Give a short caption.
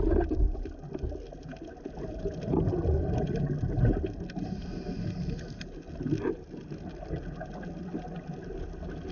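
Underwater scuba breathing.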